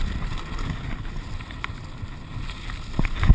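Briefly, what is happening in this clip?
Mountain bike descending a rough, muddy stony track: a continuous rattling rumble of tyres and frame over loose rocks, with wind buffeting the camera microphone.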